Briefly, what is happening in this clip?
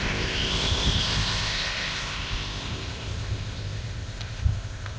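Road traffic going by on a wet road: cars and motorbikes passing.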